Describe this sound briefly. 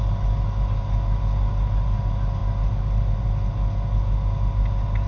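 Steady low rumble of outdoor background noise with a faint steady hum, and a few faint short sounds from the far end of the pitch.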